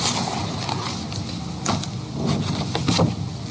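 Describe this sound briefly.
Papers being handled and shuffled close to a desk microphone: a few short rustles and taps over a faint steady hiss.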